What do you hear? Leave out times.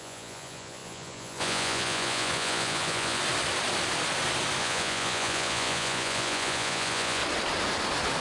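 Waterfall pouring into a rocky pool.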